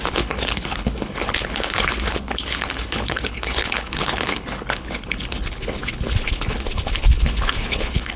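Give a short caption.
A sugar-coated cider gummy being chewed close to the microphone.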